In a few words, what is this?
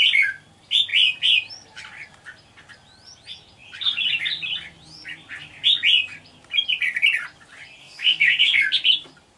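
bulbul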